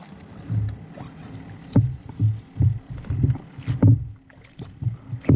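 A series of dull thumps and knocks on the boat, about eight, irregularly spaced, as people move about and grab the landing net to bring in a fish; the last, near the end, is the loudest.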